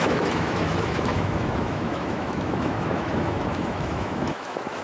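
Wind rushing over the microphone of a bicycle-mounted camera while riding, mixed with the noise of street traffic. A car horn's tail makes a louder burst right at the start, and the low wind rumble drops away about four seconds in.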